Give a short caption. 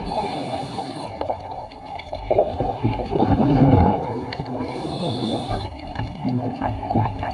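Scuba diver breathing through a regulator underwater.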